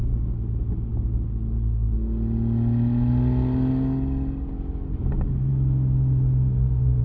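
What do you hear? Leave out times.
Porsche 718 GT4's 4.0-litre flat-six running through a Kline Innovation Inconel full exhaust.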